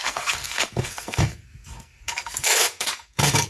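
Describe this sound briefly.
Clear packing tape pulled off the roll and torn in several separate pulls, with bubble wrap crinkling as the wrapped VHS cassette is handled.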